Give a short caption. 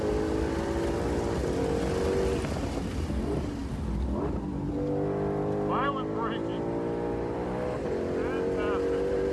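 Ford Shelby GT500's supercharged 5.2-litre V8 heard from inside the cabin while being driven hard on a race track. The engine note rises under acceleration and falls away for braking and corners, in three stretches that break off suddenly.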